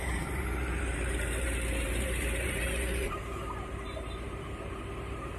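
Diesel engine of a Dynapac single-drum road roller running steadily with a deep hum. About three seconds in, the sound cuts abruptly to a quieter, steady heavy diesel engine beside a tipper truck dumping soil.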